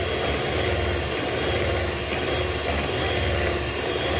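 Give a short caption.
Electric hand mixer running steadily, its twin wire beaters whisking runny cake batter in a bowl.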